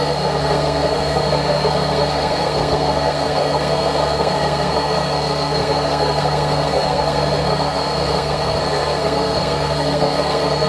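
Small bench lathe motor running steadily with an even hum, spinning a clock wheel arbor while a fine drill is hand-fed into its end to take a new pivot.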